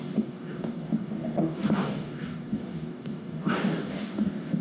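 A man breathing hard as he strains on a pipe wrench against a stuck nut, with two louder breaths about two seconds apart and a faint metal click or two.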